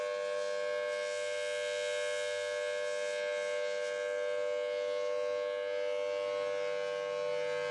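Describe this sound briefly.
Federal Signal Thunderbolt 1000T outdoor warning siren sounding its steady alert signal. It holds one unchanging pitch whose loudness swells and fades gently as the rotating horn sweeps around.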